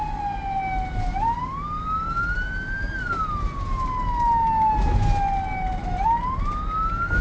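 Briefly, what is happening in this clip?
SAMU ambulance siren wailing, heard from inside a moving vehicle's cab: each cycle rises quickly.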